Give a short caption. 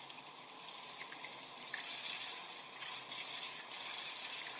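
Tap water running and splashing into a stainless steel sink as hands scrub around the drain with a steel wool pad.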